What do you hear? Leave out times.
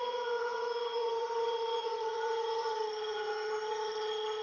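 Pneumatic angle grinder with a 4.5-inch tungsten-alloy milling disc cutting into an aluminium plate: a loud, steady, high whine whose pitch sags as the disc takes load and wavers as it is pushed along the plate.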